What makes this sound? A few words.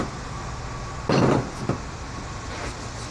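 hammer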